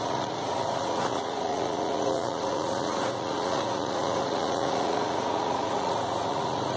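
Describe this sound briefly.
Air compressor running steadily with a rhythmic pumping throb.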